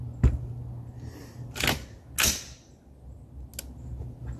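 Three handgun shots: the first a bit weaker, the second and third about half a second apart, the third the loudest. A couple of faint clicks follow near the end.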